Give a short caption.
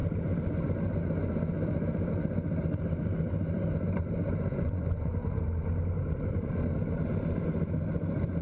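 Motorcycle engine running steadily at cruising speed, with wind rushing over the mounted camera's microphone.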